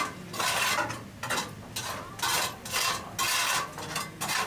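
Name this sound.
trowel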